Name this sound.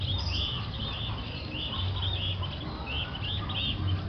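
birds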